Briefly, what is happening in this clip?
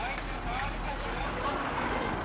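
Steady city street traffic at a busy intersection: car and taxi engines and tyres running together in a continuous wash of noise.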